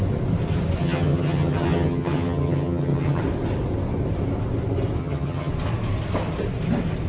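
Storm at sea on a ship's deck: a steady low rumble of wind and ship, with seawater crashing over the deck and spray striking repeatedly.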